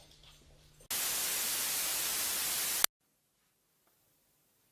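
A burst of steady, even static hiss lasting about two seconds, starting about a second in and cutting off suddenly, followed by near silence.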